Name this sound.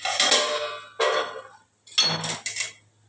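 spoon and pan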